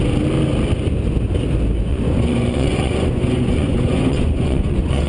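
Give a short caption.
Rally car's engine running hard on a dirt stage, its note rising again and again as it accelerates through the gears, over steady wind and road noise on an outside-mounted camera.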